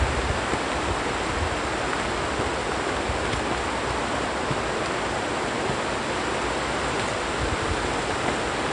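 Heavy rain pouring down steadily, an even hiss with no let-up.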